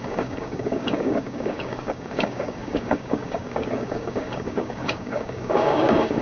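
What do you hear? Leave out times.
RIDGID push-camera push cable being pulled back by hand out of the sewer line: irregular scraping and rubbing with short squeaks and scattered clicks.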